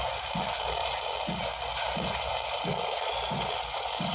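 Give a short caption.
Stick (arc) welding on steel: the electrode arc giving a steady crackling sizzle.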